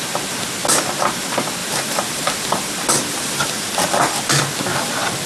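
Small screwdriver working a screw out of a laptop's plastic screen bezel: faint, irregular light clicks and ticks, about a dozen, a few sharper than the rest.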